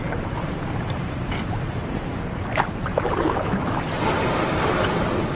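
Water splashing against an inflatable river raft as a swimmer is hauled back aboard over the side, with a steady rush of river water underneath. There is a sharp knock just before the middle, and the splashing is loudest in the second half.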